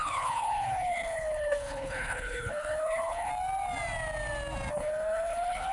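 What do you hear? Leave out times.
Emergency vehicle siren wailing in slow sweeps.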